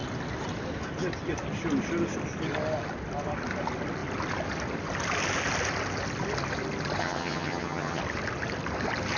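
A hooked bluefish splashing at the surface of the sea as it is played in close to the rocks, the splashing louder a little past halfway.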